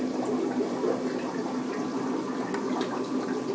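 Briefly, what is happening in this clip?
Aquarium water bubbling and trickling steadily, with small pops and drips scattered through it.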